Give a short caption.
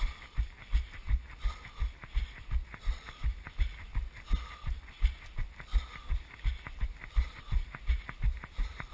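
Footfalls of a runner carrying the camera, running on wet asphalt.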